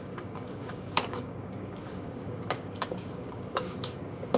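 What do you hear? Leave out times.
Small plastic clicks and taps at irregular intervals as RJ45 data modules are handled and pressed into a Legrand trunking mounting frame.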